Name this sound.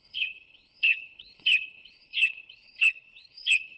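eagle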